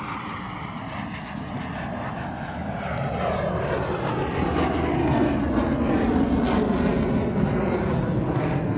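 Jet noise from a Blue Angels F/A-18 Super Hornet flying past, growing steadily louder as it comes overhead, with a whine that slides down in pitch.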